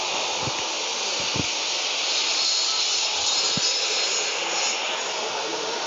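Homemade bone-cutting saw, a Maktec 2000-watt motor driving a 7-inch, 100-tooth Makita aluminium-cutting blade, running steadily with an even hiss.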